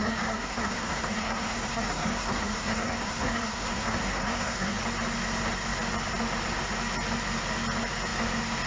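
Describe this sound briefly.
Vertical milling machine running a half-inch end mill through a metal block: a steady spindle whine and cutting noise over the hiss of a mist coolant spray.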